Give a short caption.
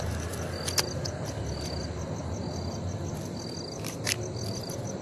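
Crickets chirping steadily in short repeated chirps over a continuous high trill.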